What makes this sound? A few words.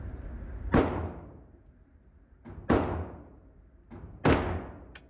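gunshot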